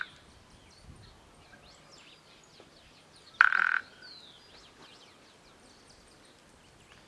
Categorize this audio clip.
Sound effects > Animals